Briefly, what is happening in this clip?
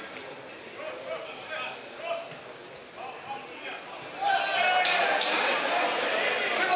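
Voices of a small football crowd shouting and calling, with a few sharp knocks.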